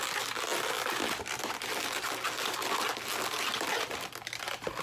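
Inflated latex modelling balloons being handled: hands rubbing and pressing the twisted balloons and wheel balloons together, a dense run of short rubbing crackles.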